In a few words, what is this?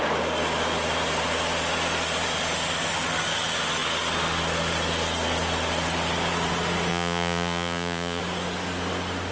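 truck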